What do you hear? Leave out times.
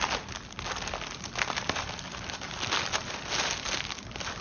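Plastic clothing packaging crinkling and rustling in quick, irregular crackles as it is handled.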